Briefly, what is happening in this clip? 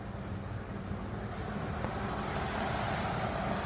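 Two vehicles pass, each swelling and fading.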